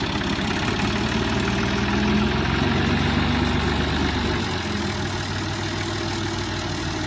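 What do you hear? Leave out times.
Massey Ferguson 350 tractor's diesel engine running.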